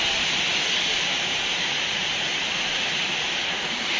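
Steady, even hiss of rain falling, with no tool or engine sound over it.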